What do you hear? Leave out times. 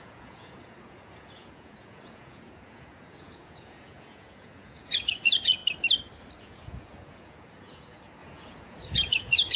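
Male white-eared bulbul (Iraqi bulbul) singing three short, quick phrases of bright notes.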